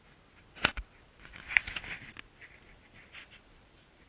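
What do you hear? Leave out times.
Handling noise on a handheld camera: a few sharp knocks.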